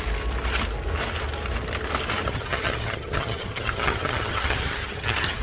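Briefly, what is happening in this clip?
Potting mix pouring out of a plastic bag into a plant pot: a gritty, rain-like hiss of soil sliding and landing.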